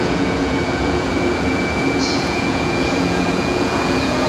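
The Royal Express, an electric multiple-unit train, rolling past along a station platform: a steady rumble of wheels and running gear, with a thin high squeal from about a second and a half to three and a half seconds in.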